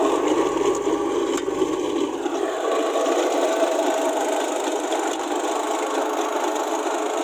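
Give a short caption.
Swaraj 12 hp mini tractor working a rear-mounted rotary tiller through dry, weedy soil.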